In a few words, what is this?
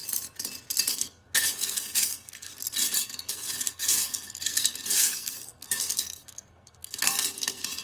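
Lego bricks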